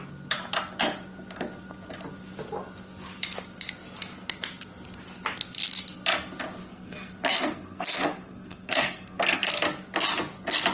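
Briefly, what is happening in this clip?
Socket wrench ratcheting in short strokes, a run of sharp clicks, as the nuts on the carburetor studs of a Predator 212 engine are snugged down.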